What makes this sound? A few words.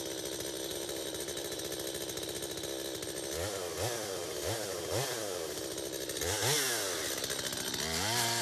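chainsaw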